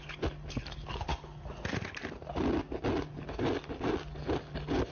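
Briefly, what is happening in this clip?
Coloured shaved and crushed ice being bitten and chewed close to a clip-on microphone: a dense, continuous run of quick, irregular crunches.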